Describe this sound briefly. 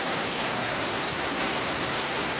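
Water rushing and tumbling over rocks in a small waterfall cascade, a steady, unbroken rush.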